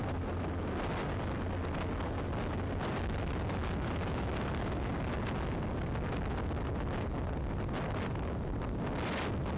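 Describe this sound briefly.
Heavy wind buffeting on the microphone of a moving motorcycle, loud and unbroken, with the bike's engine droning low underneath.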